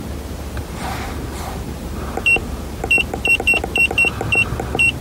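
Handheld MB II diagnostic scan tool beeping as its arrow keys are pressed to scroll a menu. A quick run of short, high beeps, each with a click, several a second, starting about two and a half seconds in.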